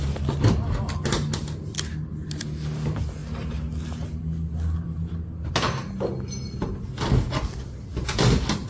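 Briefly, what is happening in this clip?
Scattered knocks and clanks of an old sectional garage door as its sections are worked loose and taken down, over a steady low rumble.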